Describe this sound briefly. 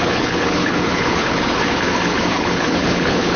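Clausing 5902 variable-speed lathe running without cutting: a steady motor and drive hum made of several held tones.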